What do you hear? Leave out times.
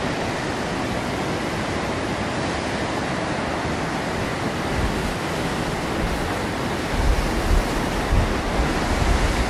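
Rough sea surf breaking over the rocks below in a steady, continuous rush.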